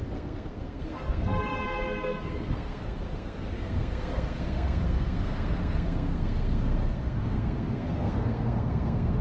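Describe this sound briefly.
City street traffic.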